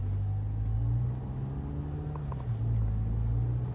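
A car's engine accelerating as the car pulls away from a stop, heard from inside the cabin: a low engine hum that swells at the start and rises in pitch, dipping once about three seconds in.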